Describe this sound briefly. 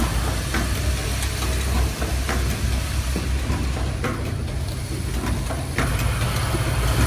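Mist sprayer and lotion pump assembly machine running: a steady low hum and constant hiss, with scattered sharp clicks of the mechanism and parts.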